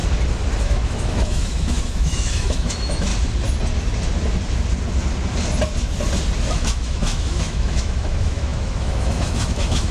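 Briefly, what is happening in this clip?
Freight train cars rolling past: a steady rumble and clatter of steel wheels over the rails, with faint brief high squeals now and then.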